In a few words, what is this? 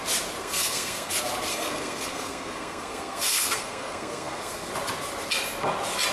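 tobacco leaf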